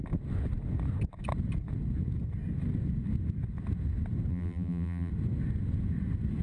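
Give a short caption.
Wind buffeting a helmet camera's microphone as a horse gallops cross-country, a loud, steady low rumble.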